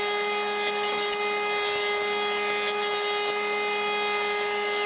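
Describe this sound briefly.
A woodworking jointer (surface planer) running with a steady motor and cutterhead hum while a hardwood board is pushed over its knives. Hissing shaving noise comes and goes in several stretches as the board is passed over the cutter.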